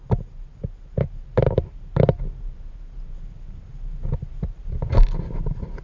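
Wind buffeting a GoPro's microphone in uneven gusts, with a low rumble and irregular thumps, the loudest a little after five seconds in.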